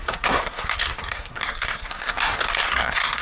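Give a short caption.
Crinkling and clicking of a foil blister pack as Jura descaling tablets are pressed out and dropped into a measuring cup of water: a dense run of small crackles with a few sharper clicks.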